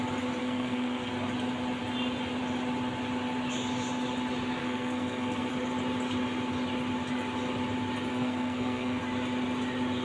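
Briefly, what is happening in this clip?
Steady machine hum, one low tone with fainter higher tones over it, unchanging throughout.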